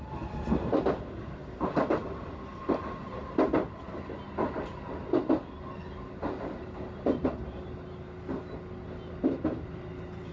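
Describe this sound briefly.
Electric train heard from inside the car, its wheels clicking over rail joints, the clicks spreading out as the train slows into a station.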